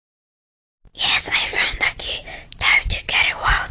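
Dead silence for about the first second, then a person whispering in short, quick phrases.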